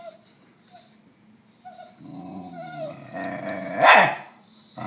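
Basenji growling in short low spells while guarding its chew from another dog, with one sudden loud bark-like outburst about three and a half seconds in.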